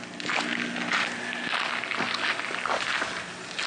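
Footsteps crunching on a gravel driveway, a few irregular steps, with a faint steady low hum underneath for the first couple of seconds.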